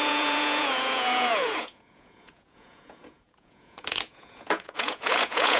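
Cordless drill-driver driving wood screws through a hinge into plywood: a steady motor whine that sags slightly and stops about one and a half seconds in, then a few short trigger bursts and a longer, noisier run near the end as the next screw is driven.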